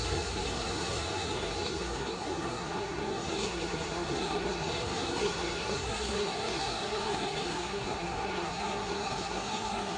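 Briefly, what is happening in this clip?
Airbus A321neo's jet engines running at taxi power as the airliner rolls along the ground, a steady whine with several held tones over a rushing noise.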